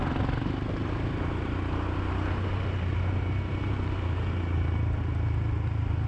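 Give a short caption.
Royal Enfield Himalayan's single-cylinder engine running steadily under way, with tyre and road noise over wet gravel and stones.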